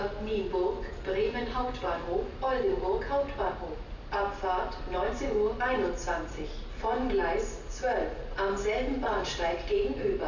hannover, hbf, gleis 12 ansage
auf den gleisen am frühen abend, eine zugansage
soundmap nrw:
social ambiences, topographic field recordings